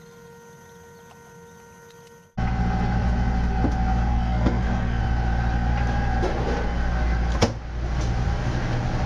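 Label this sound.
kitchen machinery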